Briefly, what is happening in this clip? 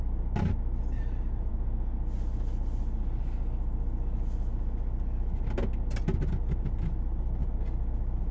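Semi truck's diesel engine idling steadily, heard from inside the cab.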